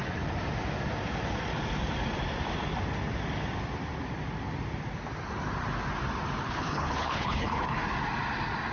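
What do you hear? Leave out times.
Night road traffic: a steady rumble of passing vehicles.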